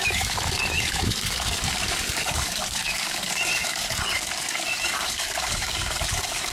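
Running water trickling steadily, with a few short, faint high chirps.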